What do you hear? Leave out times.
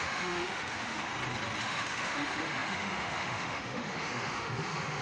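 Double-decker tour bus's diesel engine running steadily close by, a constant even noise with street sounds around it.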